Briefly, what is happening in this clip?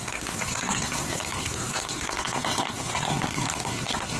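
Dried fish frying in hot oil in a pan: steady crackling with many sharp pops and spits.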